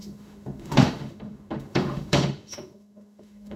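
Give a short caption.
A few sharp knocks and thumps.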